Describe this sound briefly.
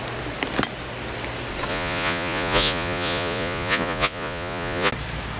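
Hard plastic cooler being opened and a glass beer bottle lifted out from among the contents, giving a few sharp separate clicks and knocks of plastic and glass over a low steady hum.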